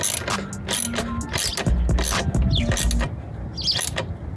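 Socket ratchet wrench clicking in short, uneven strokes: bolts on the cold air intake's mounting brackets being tightened down.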